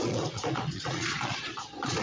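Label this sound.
stirring spatula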